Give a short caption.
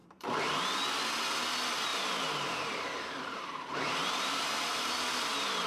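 Ninja blender running on its Smoothie program, blending a thin pie batter.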